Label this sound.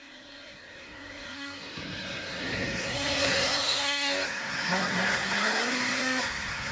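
snowmobile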